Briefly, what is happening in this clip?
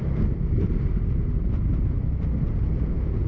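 Motorcycle engine running under way, with wind rushing past the microphone.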